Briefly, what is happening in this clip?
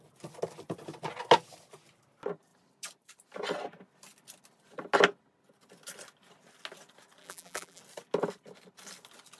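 Clear plastic stretch film being pulled off a mini hand-held roll and wrapped around a cardboard box, with irregular crinkling and crackling and sharp clicks from handling.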